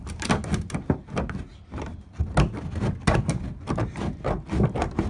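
Aviation tin snips cutting through thin aluminum underbelly sheeting: a quick, irregular series of sharp snipping clicks, several a second.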